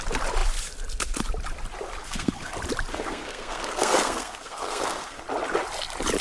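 Shallow creek water sloshing and splashing irregularly as a person wades through it, with scattered short knocks and crackles.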